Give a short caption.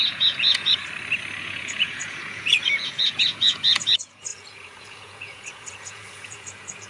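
Common mynas calling: a busy mix of short chirps, whistles and chatter, with several quick runs of repeated high notes.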